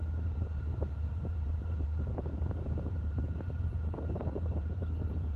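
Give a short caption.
Boat diesel engine running steadily with a constant low drone.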